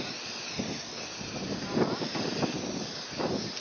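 Aerosol spray paint cans hissing as paint is sprayed onto a board, with irregular background voices.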